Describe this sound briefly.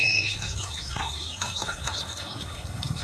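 A brood of ducklings peeping continuously, many short high peeps overlapping.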